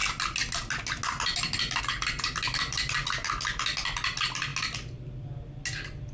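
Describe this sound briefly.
A raw egg being beaten in a small ceramic bowl.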